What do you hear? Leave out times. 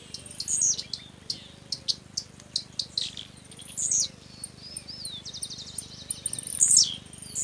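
Small songbirds calling.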